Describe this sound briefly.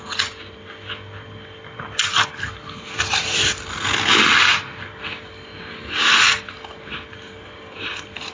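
Close-up crunching and scraping of freezer frost: a spoon scooping the soft frost and teeth biting and chewing it, in irregular short bursts with a few longer, louder crunches.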